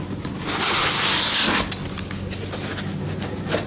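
Packing foam rubbing and scraping against a cardboard box as a foam-packed model engine is lifted out: one hissy rub about a second long, then a few light knocks.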